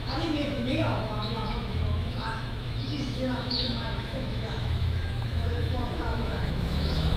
馬祖村, Nangan Township - Small village streets
Small village streets, Small village mall, Birds singing
福建省, Mainland - Taiwan Border, 15 October 2014, 09:04